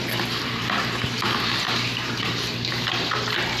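A fork stirring a wet flour-and-margarine dough mixture in a plastic bowl, with irregular scraping and sharp clicks as it knocks against the bowl.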